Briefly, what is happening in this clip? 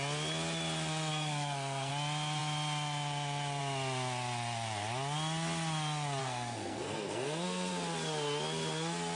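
Two-stroke chainsaw cutting into the base of a large tree trunk. Its engine pitch sags under the load and climbs back again and again, with a few deeper momentary drops as the throttle eases off.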